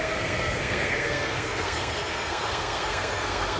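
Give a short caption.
Freight train hauled by an ÖBB electric locomotive, its stanchion flat wagons rolling past close by.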